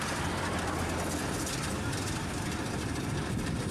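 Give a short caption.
Rice combine harvester running steadily while it cuts through the paddy: an even, dense engine-and-machinery din with a low hum underneath.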